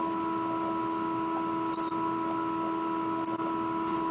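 Computer mouse clicks placing the corners of a polygon on a web map: two quick press-and-release pairs about a second and a half apart, then a softer click near the end. A faint steady hum runs underneath.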